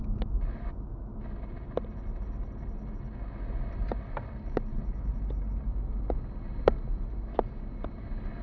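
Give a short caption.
Car cabin noise while driving: a steady low rumble of engine and tyres on the road, with scattered sharp clicks and knocks from the car.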